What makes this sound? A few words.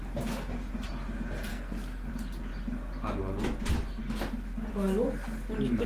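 voice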